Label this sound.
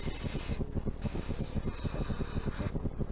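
owl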